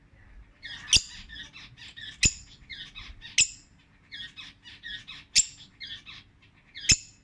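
Rosy-faced lovebird chattering in quick high chirps, broken by five sharp, loud, shrill calls a second or two apart.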